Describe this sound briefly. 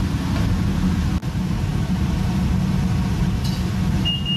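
Steady low roar of a commercial kitchen at a deep fryer full of bubbling oil.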